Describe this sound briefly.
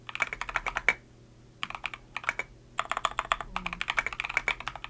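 Typing on a Wuque Ikki 68 Aurora mechanical keyboard with an aluminium plate, lubed and filmed JWK Quartz switches and SA-profile keycaps.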